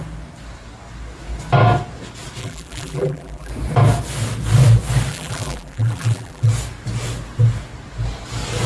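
A cloth scrubbing a diamond-plate steel skid plate in repeated strokes, wiping off rust loosened by a vinegar soak, with two sharp knocks about one and a half and three and a half seconds in.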